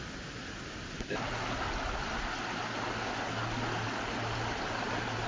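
Shallow rocky stream running over stones, an even rush of water. It comes in louder after a click about a second in; before that there is only a quieter, even hiss.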